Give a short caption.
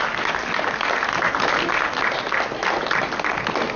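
Audience applauding.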